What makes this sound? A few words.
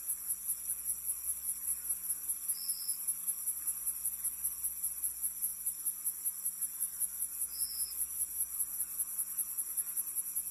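cricket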